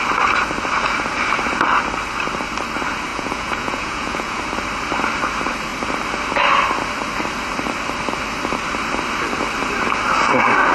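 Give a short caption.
Steady hiss and crackle of an old lecture recording. A few faint, brief sounds show through it here and there.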